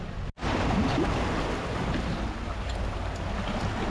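Wind buffeting the microphone over the rushing of the sea along a rocky coast, with faint voices. The sound cuts out for an instant about half a second in.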